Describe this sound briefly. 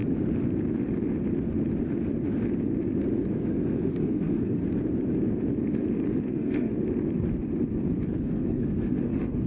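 Wind rushing over a bicycle-mounted camera's microphone with tyre and road rumble from a road bike riding at speed, steady throughout, with many faint scattered clicks and rattles.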